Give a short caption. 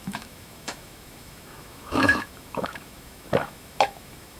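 Water poured from a plastic bottle into a glass mug, splashing.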